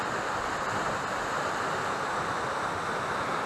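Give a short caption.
A waterfall plunging into a pool: a strong, steady rush of falling water.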